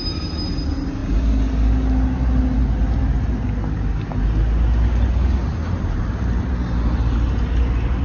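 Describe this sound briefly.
Railway level crossing barriers rising.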